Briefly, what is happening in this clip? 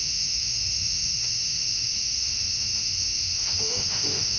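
Steady, shrill chorus of insects over a low rumbling haze.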